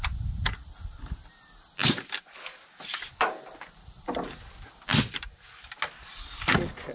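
Pneumatic framing nailer firing twice, about three seconds apart, driving nails into a wooden roof truss, with a duller knock near the end. A steady high chirring of crickets runs underneath.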